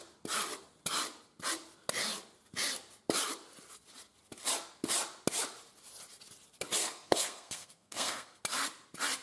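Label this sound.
rasp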